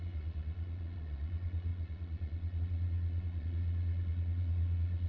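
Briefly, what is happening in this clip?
Diesel locomotive of CFR Class 64 ('Jimmy') pulling a passenger train out of the station, its engine giving a steady low drone that grows louder as it approaches.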